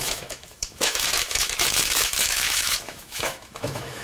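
Folded paper airplanes rustling and crinkling as a hand shuffles through them in a metal tool-chest drawer, loudest from about one to three seconds in.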